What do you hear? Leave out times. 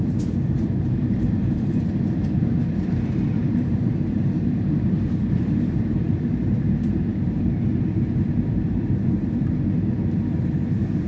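Train running on the rails, heard from inside the passenger car: a steady low rumble with a few faint clicks.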